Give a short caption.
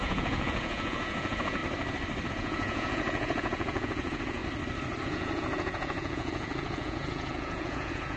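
Firefighting helicopter with a water bucket slung below, flying overhead: a steady rotor chop with a high whine, its tones drifting slowly in pitch as it moves.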